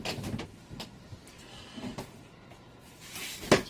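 Bedclothes rustling in short bursts as a person shifts and sits up in bed, with one louder thump near the end.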